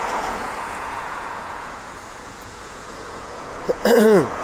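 A man's brief wordless vocal sound, like a throat clear, dropping in pitch about four seconds in, over steady outdoor background noise.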